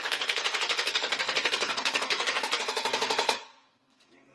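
Battery-powered airsoft AK-74U firing a single full-auto burst, a fast even stream of shots that stops about three and a half seconds in.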